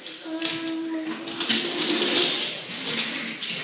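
A young child's voice making a long, drawn-out wordless sound, held on one pitch for about two seconds. Scuffing and rustling follow in the second half.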